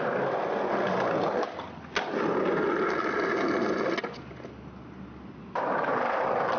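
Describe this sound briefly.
Skateboard wheels rolling over pavement in several long stretches, broken up by a few sharp clacks of the board.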